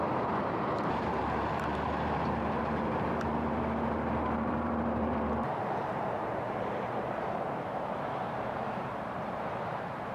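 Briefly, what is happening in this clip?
Steady roar of highway traffic on Interstate 80, with no single vehicle standing out.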